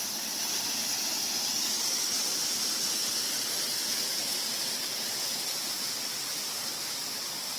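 Small creek waterfall splashing over rocks into a pool: a steady rush of water that grows gradually a little fainter toward the end.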